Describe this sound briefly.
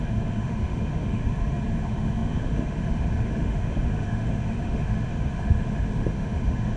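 Steady low rush of air flowing over a glider's canopy, heard from inside the cockpit, with no engine. A few brief crackles stand out, a flaw in the recording.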